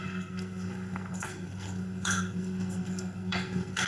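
A metal spoon stirring a thick curd and ground-coconut mixture in a glass bowl: faint scraping with a few soft clinks of the spoon against the glass, the clearest about two seconds in and near the end. A steady low hum runs underneath.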